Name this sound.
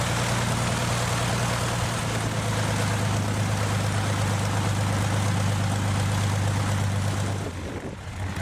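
airplane engine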